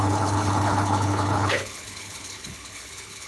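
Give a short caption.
Drummond B-Type lathe, built early in the last century, running with a steady hum.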